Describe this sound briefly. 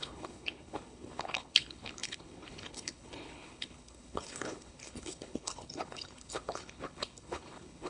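Close-up chewing of lobster meat: many small, sharp wet mouth clicks and smacks, irregular throughout.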